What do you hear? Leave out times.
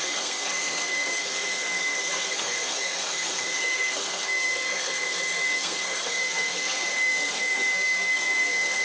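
Four-spindle PCB CNC drilling machine running while it drills a stack of circuit boards: a steady high whine over a loud, even hiss.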